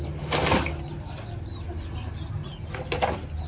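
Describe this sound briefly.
Plastic toy dump truck knocking and scraping as it is loaded with soil and pushed over the ground, with chickens clucking.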